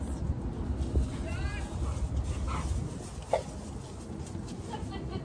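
A dog making a few short whines and yips, with one sharp yelp about two thirds of the way through, over a low rumble that eases about halfway.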